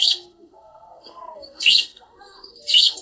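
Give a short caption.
Birds chirping.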